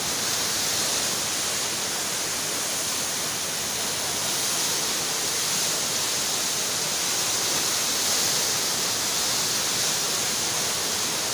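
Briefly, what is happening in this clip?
Muddy floodwater of the swollen Neelum River rushing past in a steady, churning wash of noise.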